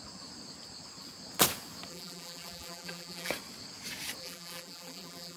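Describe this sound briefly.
Steady, high-pitched insect chorus.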